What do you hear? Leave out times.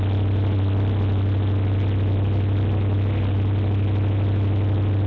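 Towing motorboat's engine running at a steady speed.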